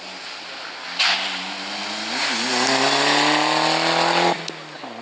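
A Ford Sierra rally car's engine: a sharp bang about a second in, then the engine accelerating hard, its pitch climbing steadily through a brief wobble. Near the end the revs cut off suddenly with a click, and the engine carries on at a lower, steady pitch.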